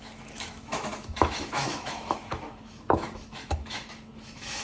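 Pretzel dough being cut and handled by hand on a table: soft rubbing with a few light knocks, the sharpest about one and a half seconds in and about three seconds in.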